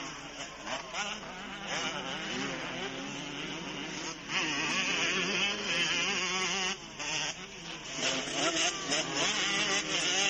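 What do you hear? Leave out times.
Motocross dirt bike engines buzzing and revving on the track, their high whine rising and falling in pitch with the throttle. The sound changes abruptly several times.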